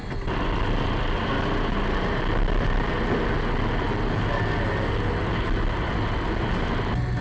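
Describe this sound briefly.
Car cabin noise picked up by a dashcam: a steady low engine and road rumble.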